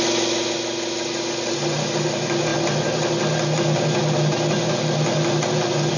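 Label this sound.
belt grinder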